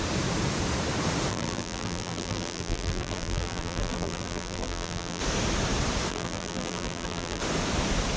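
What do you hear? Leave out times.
Ocean surf washing onto the shore in a steady, unbroken rush, with wind buffeting the microphone.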